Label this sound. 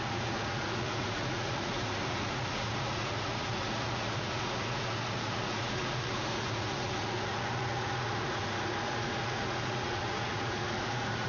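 generator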